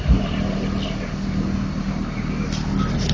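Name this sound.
car subwoofer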